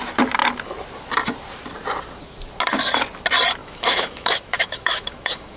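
Knife scraping minced green onion off a wooden cutting board into a plastic bowl, the board's edge knocking and rubbing on the bowl: a series of short scrapes and taps, coming quicker near the end.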